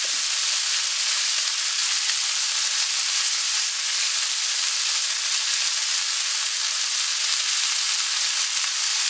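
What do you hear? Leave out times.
Cubed chicken breast frying in hot olive oil in a stainless steel sauté pan: a steady, a little loud sizzle as the meat sears undisturbed.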